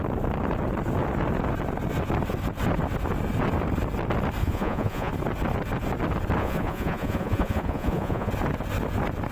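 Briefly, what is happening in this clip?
Steady wind noise on the microphone with the engine and tyre noise of a motor scooter cruising at road speed.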